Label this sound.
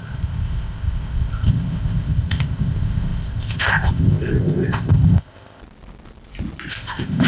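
vegetable cutting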